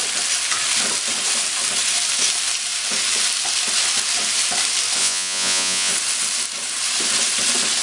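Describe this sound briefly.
Sliced pork and onion sizzling steadily in a hot frying pan over a gas flame, stirred with wooden chopsticks.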